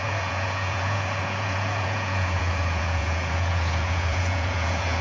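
Leopard 1 tank's MTU V10 multi-fuel diesel engine running with a deep, steady hum, growing louder about two seconds in as it is revved up.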